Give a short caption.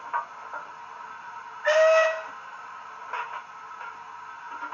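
A Jamie Goodman LokSound sound decoder in a Hornby OO gauge Britannia steam locomotive model, played through a small tablet speaker.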